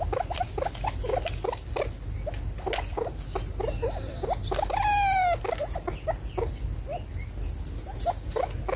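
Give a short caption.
Natal spurfowls pecking at seed on a wooden stump and plastic bottle feeder.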